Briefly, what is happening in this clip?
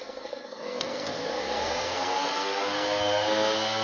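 A small engine running steadily.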